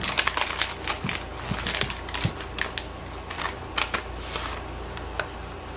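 Paper packets of cornbread muffin mix crinkling and crackling as they are torn open and handled, with a short rustle about four and a half seconds in as the dry mix is shaken out into a glass mixing bowl.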